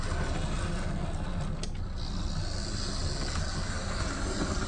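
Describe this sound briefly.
Märklin Z-scale BR 89 0-6-0 steam tank locomotive running on its track: a steady mechanical whir from its small electric motor and wheels.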